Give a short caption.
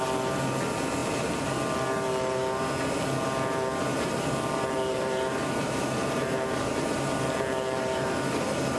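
CNC oscillating-knife foam cutting machine with a pneumatic knife head, running steadily as it cuts EPE foam.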